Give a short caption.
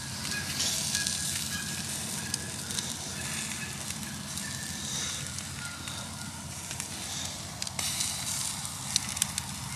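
Campfire crackling under a steel grill grate, with bacon and a burger patty sizzling over the coals.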